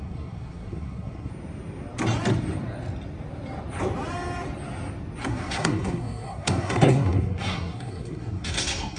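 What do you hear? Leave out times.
A 25CNC4A-2S CNC tube bending machine cycling through a bend program.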